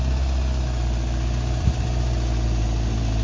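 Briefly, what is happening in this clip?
Mahindra 4x4 SUVs, an old Thar and a Bolero among them, driving past one after another on a rocky dirt track. Their engines rev up and down as they crawl over the rough ground.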